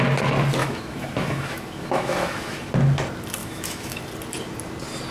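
People biting into and chewing sauced chicken wings: about four sudden, wet mouth sounds in the first three seconds, the first the loudest.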